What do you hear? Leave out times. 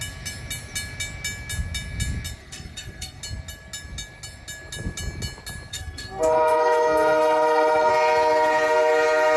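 Diesel locomotive air horn sounding for a level crossing as a freight train approaches: a long blast, a pause.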